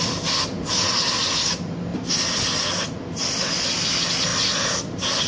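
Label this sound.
air blowgun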